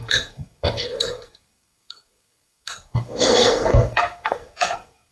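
Handling noise from the shotgun being shifted on a work mat and a screwdriver being picked up and set to a screw: a few short scrapes and rustles with sharp clicks, loudest just after the start and again around three and a half seconds in.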